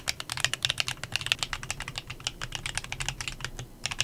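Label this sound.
mechanical keyboard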